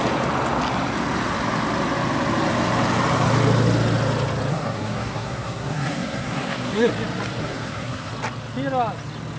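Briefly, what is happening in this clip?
A Lada VAZ-2110 sedan's engine revving up and pulling away over a gravel verge, its pitch climbing in several steps as it accelerates through the gears, with tyre and road noise. It grows quieter as the car moves off.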